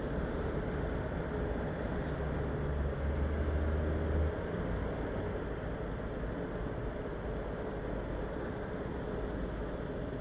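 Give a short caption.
Vespa scooter engine idling steadily while stationary, with the low rumble of surrounding car traffic.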